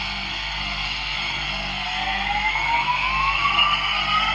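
Model electric locomotive giving a smooth electric drive whine that climbs steadily in pitch from about a second in, as the drive spins up to pull away. A short sharp clank comes at the very end.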